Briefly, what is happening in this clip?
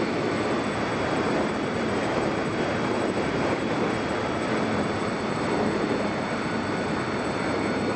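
Electric motor and propeller of a Volantex Phoenix 1600 motor-glider running under power, heard from a camera on the fuselage: a loud, steady whirr of airflow and propeller with a thin high whine.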